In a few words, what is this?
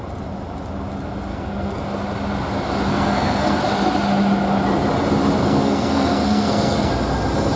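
passenger train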